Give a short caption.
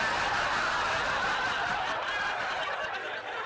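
Audience laughing at a stand-up comedian's punchline. The laughter swells at once and slowly dies down.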